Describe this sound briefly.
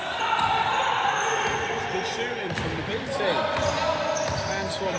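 Basketball being dribbled and bounced on a wooden sports-hall floor during play, the bounces echoing in the large hall, with players' shouting voices over it.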